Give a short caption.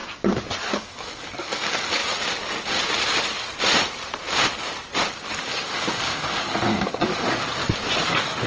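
Plastic wrapping crinkling and cardboard rustling as parts are handled inside a shipping box, with a few sharp knocks.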